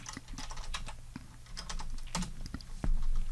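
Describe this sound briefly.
Typing on a computer keyboard: a run of separate key clicks as a username and password are entered.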